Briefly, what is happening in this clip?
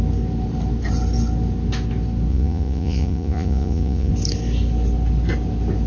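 Kenmore 158.1336 sewing machine's inner mechanism being turned slowly by hand at the handwheel, giving scattered light clicks and ticks from the metal parts, over a steady low hum.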